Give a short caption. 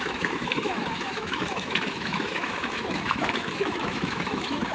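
Garden fountain running: a single jet sprays up and its water falls back into the pool, splashing steadily with many small droplet splashes.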